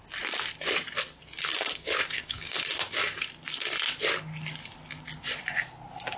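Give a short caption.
Bubbly slime squeezed between the palms, its trapped air bubbles popping and crackling.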